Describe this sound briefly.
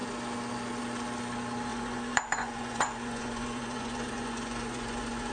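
Sunbeam Mixmaster Heritage Series stand mixer running steadily, its beaters mixing flour into cookie dough in a stainless steel bowl.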